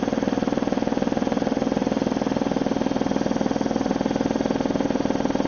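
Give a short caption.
Steady engine drone heard from inside an aircraft's cabin.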